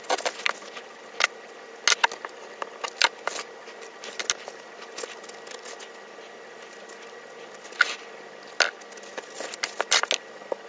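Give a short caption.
Scattered sharp clicks and taps at irregular intervals from hands working craft pieces on a tabletop.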